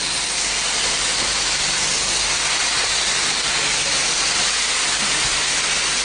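Marinated chicken drumsticks sizzling steadily in a hot grill pan as more pieces are laid in.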